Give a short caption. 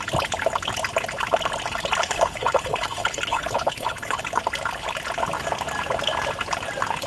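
Small fountain pouring a thin stream of water into a shallow pool, splashing and trickling steadily without a break.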